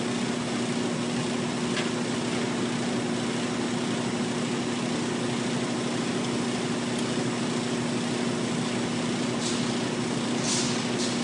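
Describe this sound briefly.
Steady electrical machine hum with a fan-like hiss underneath, from the TIG welder left running between welds, with a few faint short hisses.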